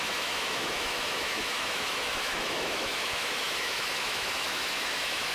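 Hovering search-and-rescue helicopter's engine and rotors heard from aboard at the open door: a loud, steady noise with a faint, steady high whine.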